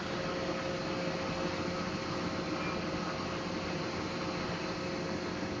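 Steady roar of aircraft and ground machinery on an airport apron, with a faint steady hum running through it.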